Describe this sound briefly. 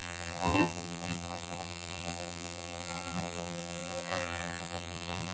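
Chicken soup boiling hard in an uncovered clay pot, a steady bubbling hiss.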